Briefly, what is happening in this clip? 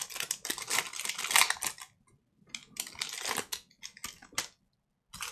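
A shiny Panini Prizm Premier League card pack's wrapper being handled and torn open by hand: faint, scattered crinkles.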